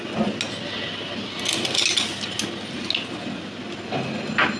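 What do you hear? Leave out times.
Bamboo skewers and marinated chicken pieces handled in a glass bowl while the chicken is threaded onto the skewers.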